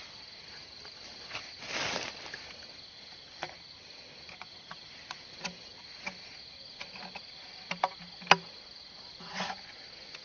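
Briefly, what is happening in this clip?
Night insects chirring steadily at one high pitch, with scattered small clicks and knocks.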